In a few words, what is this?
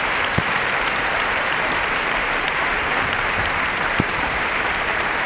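audience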